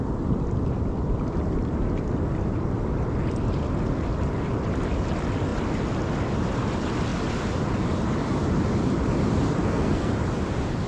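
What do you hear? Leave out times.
Ocean surf washing onto the beach in steady waves, with wind buffeting the microphone.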